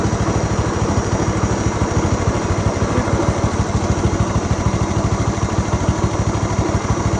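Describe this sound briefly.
A vehicle engine idling steadily, with a fast, even low throb that holds the same pace throughout.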